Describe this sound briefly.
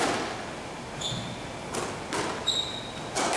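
Squash rally.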